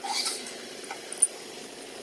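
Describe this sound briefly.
Long-tailed macaque biting and chewing a mango.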